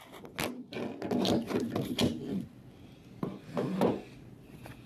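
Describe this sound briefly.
Handling noise: a 3D-printed plastic spine model moved about on a desk, giving several sharp knocks and short bursts of scraping and rubbing.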